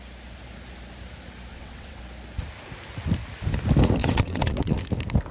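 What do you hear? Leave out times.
Hurricane Maria's rain falling steadily.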